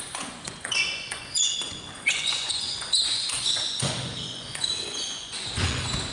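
Table tennis ball clicking off the paddles and bouncing on the table in quick hits, with rubber-soled sports shoes squeaking on the hall floor between the strokes.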